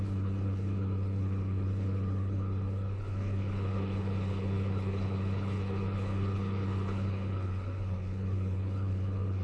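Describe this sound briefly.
A Case IH tractor's diesel engine running steadily under load while pulling a field cultivator, heard from inside the cab as a constant low drone.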